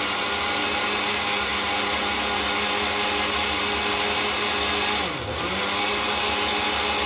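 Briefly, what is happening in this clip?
Electric mixer grinder running steadily, blending mint chutney in its stainless steel jar.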